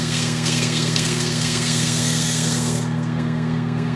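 Kitchen tap running into a sink, shut off suddenly about three seconds in, over a steady low hum.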